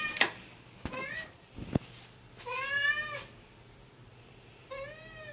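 A cat meowing four times in short arched calls, the third one the longest, with a single sharp knock about one and a half seconds in.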